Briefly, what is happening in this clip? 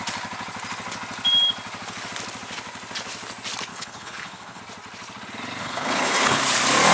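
ATV engine revving hard under load.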